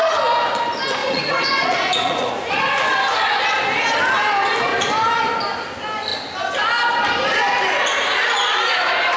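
Basketball game in a gym: a basketball bouncing on the hardwood court amid voices from players and spectators that echo in the hall.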